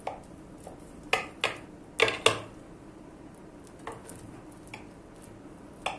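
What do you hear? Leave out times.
Kitchen knife cutting through syrup-soaked semolina cake in a glass baking dish, the blade knocking against the glass in about a dozen scattered sharp taps.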